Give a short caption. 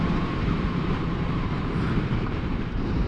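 Sport motorcycle engine running at a steady road speed under a heavy rush of wind and road noise.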